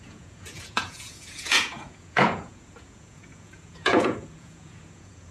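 A steel tape measure retracting with a rattle that ends in a sharp snap about one and a half seconds in, followed by two short clatters of tools being handled.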